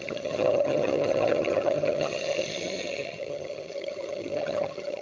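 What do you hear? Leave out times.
Underwater sound from a diving camera: a steady, muffled rush of water.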